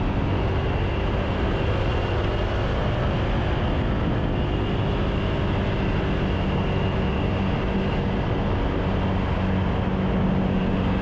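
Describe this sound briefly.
Steady wind buffeting and road noise from a moving bike, with motor traffic passing.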